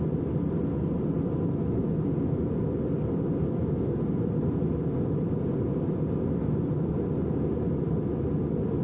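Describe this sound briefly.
Steady roar of an Airbus A319-100's jet engines and rushing air, heard inside the cabin in flight after take-off. It stays at one level throughout, deep and even.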